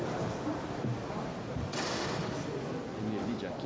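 A single sharp knock about two seconds in, with a short echo, over faint murmur of voices in a large hall; a smaller click comes about a second in.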